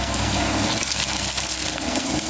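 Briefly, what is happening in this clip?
Diesel engine of a compact track loader running steadily under load as it works a grapple.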